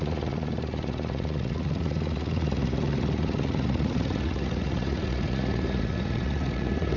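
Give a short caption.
Helicopter rotor and turbine engine noise heard from inside the cabin: a loud, steady low rumble with a few thin, steady whines above it.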